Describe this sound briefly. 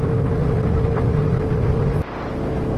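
Small pilothouse boat's engine running steadily under way, a low drone with a steady hum and water rush.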